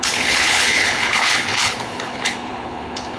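Line being drawn out of a Tajima chalk-line reel: a dry rustling run of the line followed by a few sharp clicks from the reel's mechanism.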